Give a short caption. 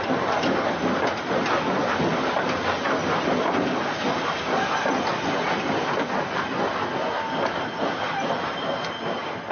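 Austerity 0-6-0ST saddle tank steam locomotive working hard up a gradient.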